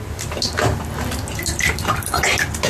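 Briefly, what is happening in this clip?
Shallow bathwater in a bathtub splashing and dripping as a pet snake is lifted and moves through it.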